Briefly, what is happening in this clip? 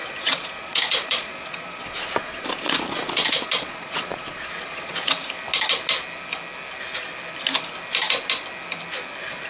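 Home-built film-scanning telecine running frame by frame.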